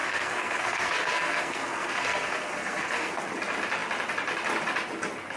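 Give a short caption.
Model helicopter's motor and gear drive running, its main rotor spinning steadily with a whirring drone.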